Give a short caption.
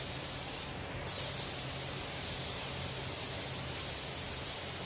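Compressed-air automotive spray gun hissing steadily while spraying paint.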